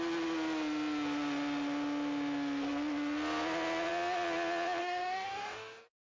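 Racing superbike engine at full race pace, heard from an onboard camera mounted by the front wheel. The revs ease down for a couple of seconds, then climb again, and the sound fades out quickly about a second before the end.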